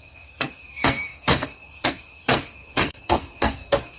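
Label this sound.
hand tool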